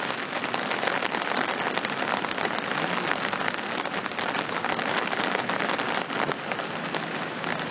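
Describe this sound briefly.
Steady spring rain falling on a camping shelter's fabric, an even, unbroken hiss dense with fine drop impacts.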